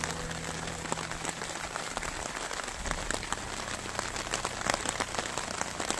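Rain falling on the surface of a lake: a steady hiss with many sharp ticks of single drops, cutting off suddenly near the end.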